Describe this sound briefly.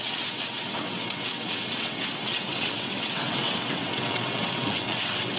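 Bakery kitchen at work.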